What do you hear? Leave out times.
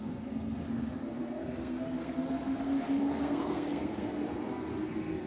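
JR 103 series electric train pulling out of a station past the listener, its traction motors whining and rising slowly in pitch as it accelerates, with a few wheel clacks over rail joints.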